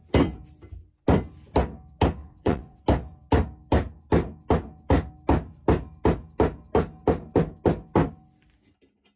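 Soft-faced mallet driving a black plastic square tube insert into the end of a stainless steel square-tube leg: a steady run of about twenty blows, roughly two and a half a second, with a faint ringing tone from the tube under them.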